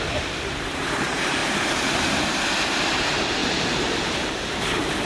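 Small sea waves washing steadily onto a pebbly shore, with some wind rumbling on the microphone.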